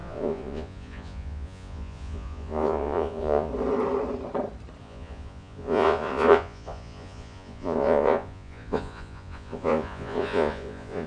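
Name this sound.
voice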